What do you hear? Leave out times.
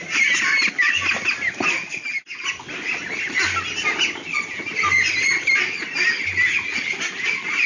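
A large flock of month-old hybrid ducklings calling over one another: a dense, unbroken chorus of high-pitched calls.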